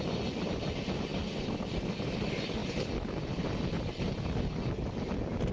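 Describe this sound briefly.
Loud rush of wind on the microphone and wheels on rail from a moving Indian passenger train, recorded out of an open coach door.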